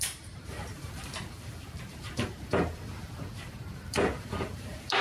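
Strap clamp with a ratchet buckle being fitted around a wooden tray frame: a few scattered light clicks and knocks, then a louder, longer clatter near the end.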